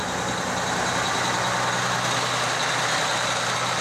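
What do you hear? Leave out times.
Engine and road noise heard from inside a slow-moving vehicle's cab.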